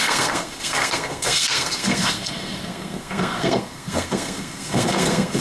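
Sheets of paper being handled and slid into the paper tray of an HP all-in-one inkjet printer, rustling and scraping in several short bursts.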